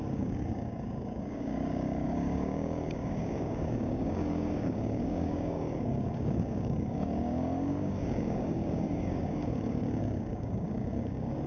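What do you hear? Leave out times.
Dirt bike engine revving up and down hard under load on a steep sandy climb.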